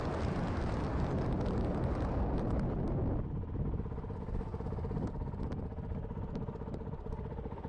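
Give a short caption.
Motorcycle riding on a sand track, its engine running under a loud rush of wind on the microphone.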